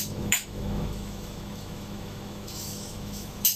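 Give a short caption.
Metal spatula and ladle clinking and scraping against a wok while stir-frying bean sprouts, in irregular clusters of sharp taps.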